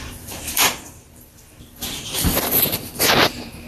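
A quiet room with one sharp click about a second in and a brief louder noise a little after three seconds in.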